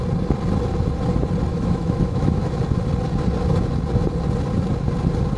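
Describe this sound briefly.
Steady engine and road noise of a moving car, a low rumble with a steady hum.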